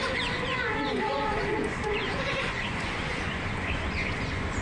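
Young goat kids bleating, several short high calls.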